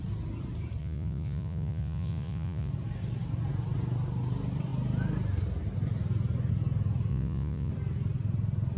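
A motor engine running steadily, a low hum that swells slightly around the middle.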